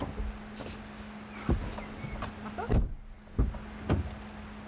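A few short knocks and clicks of fittings being handled in the back seat of a car, the loudest about three seconds in, over a faint steady hum.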